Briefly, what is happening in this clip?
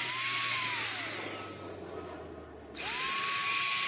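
Corded power tool spinning a steel wire brush at high speed against a rusted iron railing to strip rust: a steady high whine with a scraping hiss.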